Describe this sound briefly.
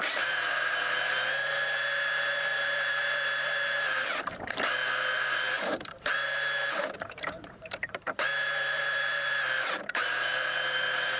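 Mini RC boat's motor running at speed, a steady high whine picked up close by the camera riding on the boat.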